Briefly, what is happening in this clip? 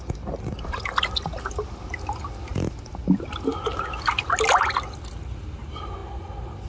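Lake water splashing and dripping around a floating carp sling as a large common carp is released back into the lake.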